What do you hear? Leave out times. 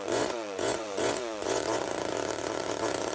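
McCulloch 125 Super Pro two-stroke chainsaw idling evenly.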